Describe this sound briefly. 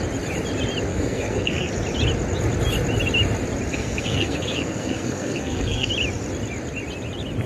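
Night insects chirping: a steady, pulsing high cricket trill with many short, irregular chirps over it, above a low, steady outdoor rumble.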